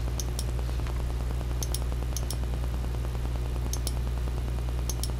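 Computer mouse button clicked five times at irregular intervals, each click a quick double tick of press and release, over a steady low hum.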